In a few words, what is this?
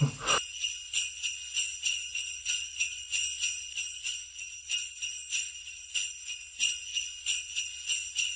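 sleigh bells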